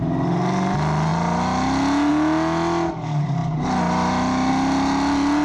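Foxbody Mustang's 5.0 small-block Ford V8 accelerating hard: the revs climb through one gear, drop at an upshift about two and a half seconds in, then climb again through the next gear.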